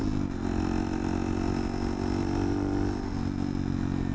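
Honda Monkey's 181 cc big-bore single-cylinder engine running under way through a titanium Over Racing exhaust with a drilled-out baffle. The engine note drops slightly just after the start and again a little past three seconds, otherwise holding steady.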